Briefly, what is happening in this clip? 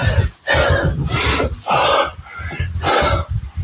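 A man breathing hard, with sharp irregular gasps, winded from a kettlebell workout.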